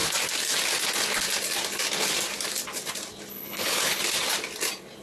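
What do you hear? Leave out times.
Plastic Shin Ramyun instant noodle packet being torn open and crinkled in the hands as the noodle block is pulled out.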